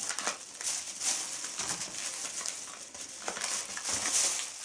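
Plastic packaging rustling and crinkling as it is rummaged through and handled, with small crackles and clicks.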